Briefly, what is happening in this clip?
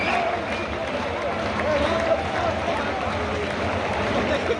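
Football stadium goal celebration.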